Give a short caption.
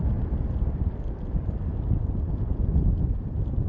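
Wind buffeting the microphone of a GoPro hanging beneath a high-altitude balloon in flight.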